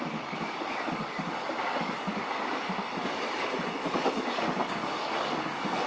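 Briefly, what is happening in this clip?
Container freight train hauled by an EF210 electric locomotive passing over a level crossing, its wheels clattering rhythmically over the rail joints as the wagons roll by.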